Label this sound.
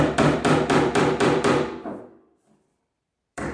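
hammer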